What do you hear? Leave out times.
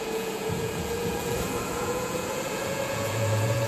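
Several go-karts lapping an indoor track, their motors whining steadily and gliding up and down in pitch as they speed up and slow down through the corners.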